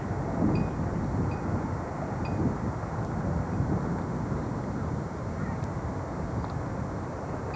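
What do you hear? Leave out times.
Steady outdoor rumble of wind on the camcorder microphone, mixed with distant traffic.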